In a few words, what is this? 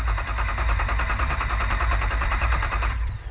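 car starter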